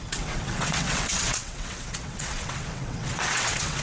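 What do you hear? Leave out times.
Machete chopping at branches and saplings in thick undergrowth: a series of sharp, irregular strokes.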